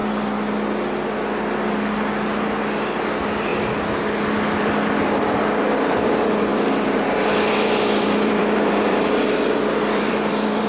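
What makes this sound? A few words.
tug engine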